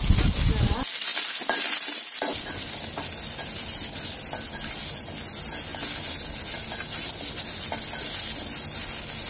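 Small onions (shallots) and chopped tomatoes sizzling in hot oil in a stainless steel kadai, stirred with a spatula. The sizzle is a steady hiss.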